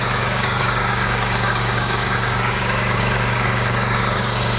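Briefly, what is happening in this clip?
Walk-behind cultivator with a ridging plough attachment, its small engine running steadily while the ridger throws soil into ridges.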